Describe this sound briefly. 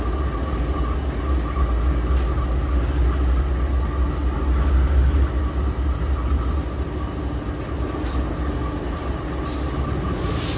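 Diesel-electric freight locomotives idling at low speed, with a deep steady rumble and a steady high whine above it, and a few faint clicks.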